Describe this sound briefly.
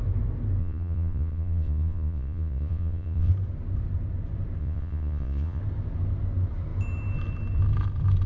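Steady low rumble of a car's engine and tyres on the road, heard from inside the cabin while driving.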